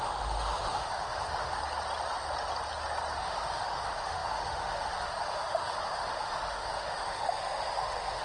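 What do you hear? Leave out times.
Flowing water running steadily, an even rushing hiss with a low rumble beneath that swells and eases in stretches.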